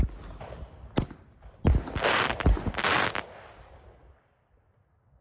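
Helios Double Strike firework shell tube firing: four sharp bangs over about two and a half seconds as the shells launch and burst, with bursts of crackling after the last two, dying away about three and a half seconds in.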